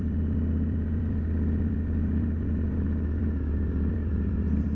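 Indian Scout Bobber's V-twin engine running at low speed over a gravel road, a steady low drone.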